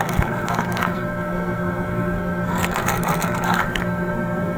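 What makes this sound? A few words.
room tone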